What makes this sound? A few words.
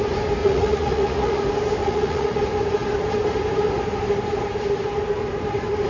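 train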